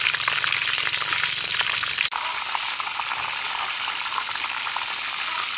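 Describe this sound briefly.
Chicken frying in hot oil.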